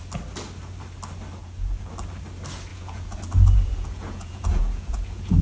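Pen writing on paper: small scratches and ticks of the tip as letters are formed, with a few soft low thumps of the pen and hand against the pad, the loudest about halfway through.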